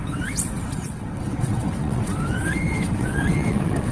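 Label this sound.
monkey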